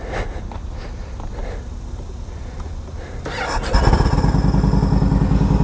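2012 Yamaha Road Star Silverado's 1,700 cc V-twin running low and lumpy, then opened up about three and a half seconds in as the bike pulls away, becoming much louder with a strong fast pulsing beat. The sound is exhaust with air rush from an aftermarket intake on top.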